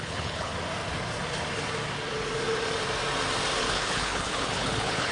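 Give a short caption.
Garden-waste recycling truck's diesel engine running as the truck drives slowly along the road, growing slightly louder.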